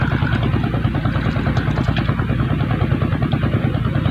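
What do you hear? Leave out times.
An engine running steadily in the background, with a low, even pulsing hum.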